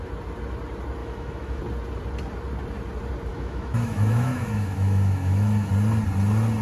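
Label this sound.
car engine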